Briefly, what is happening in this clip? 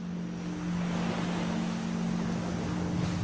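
Ocean surf washing onto a beach, with a steady low hum underneath.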